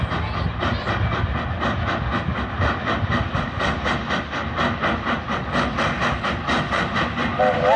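Nevada Northern Railway No. 93, a 2-8-0 steam locomotive, working up the grade with a steady rhythm of exhaust chuffs over a low rumble. Near the end its multi-note steam whistle sounds loudly, sliding up in pitch as it opens.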